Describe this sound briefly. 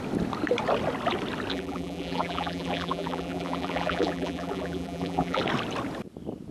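Kayak paddle strokes splashing and dripping into lake water, with water lapping along the hull of a Perception Sport Conduit 12 sit-on-top kayak.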